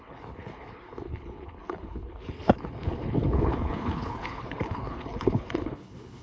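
Muffled underwater sound picked up by a camera held below the sea surface: a low sloshing rumble with scattered sharp knocks and clicks, swelling about three seconds in. About a second before the end it drops to a quieter, thinner background.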